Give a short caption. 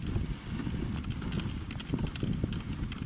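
Husky-drawn dog sled running over a snowy trail.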